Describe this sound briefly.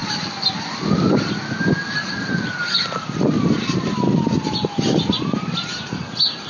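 Outdoor tornado warning siren wailing.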